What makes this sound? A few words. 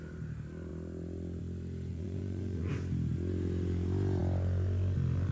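dirt bike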